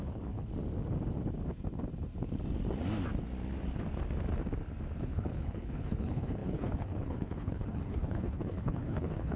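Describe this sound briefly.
Wind rushing over the microphone together with the steady drone of a BMW R1200GS boxer-twin motorcycle cruising at highway speed.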